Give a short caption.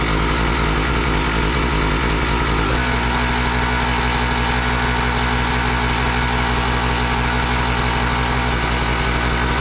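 Gas engine of a Country Line 32-ton log splitter running steadily, driving its hydraulic pump while the ram splits a log; its note shifts a few times as the ram works.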